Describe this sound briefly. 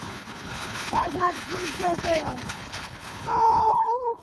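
A ground fountain firework spraying sparks with a steady hiss.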